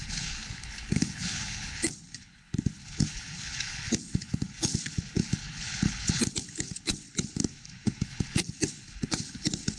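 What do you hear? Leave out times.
Many rifles firing from a firing line.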